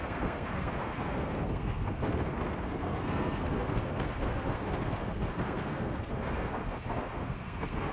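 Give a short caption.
Loud, steady wind noise buffeting the microphone as an electric scooter is ridden at road speed.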